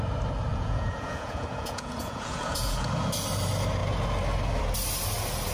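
Scania Super truck with its 13-litre six-cylinder diesel running as it drives up and passes close by, a steady low rumble that grows louder as it nears. Short bursts of hiss come about three seconds in and again near the end.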